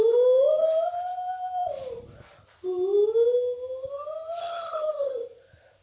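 Two long howls, each rising and then falling in pitch. The first is the louder; the second starts about a second after the first ends and lasts a little longer.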